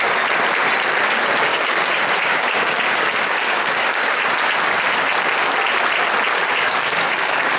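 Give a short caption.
Audience in a concert hall applauding steadily after an orchestral performance.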